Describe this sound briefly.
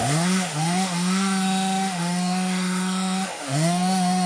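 Two-stroke chainsaw cutting through the trunk of a rubber tree.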